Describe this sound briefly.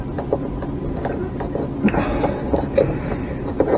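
Light metallic clicks and ticks of pliers working a steel split ring and treble hook onto a bottle-cap lure: about ten irregular clicks.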